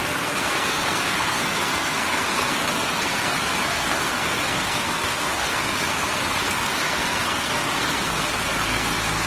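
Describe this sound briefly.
Heavy rain falling steadily in a constant hiss.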